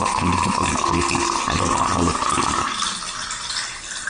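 Water poured in a thin stream into a drinking glass, splashing and bubbling as the glass fills. It grows quieter about three seconds in.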